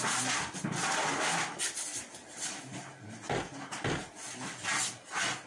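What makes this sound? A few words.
hand tool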